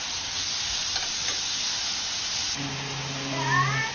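Chunks of crayfish sizzling as they fry in hot coconut oil, stirred in the pan with a spatula. The sizzle cuts off about three seconds in, followed by a low steady hum and a sharp knock near the end.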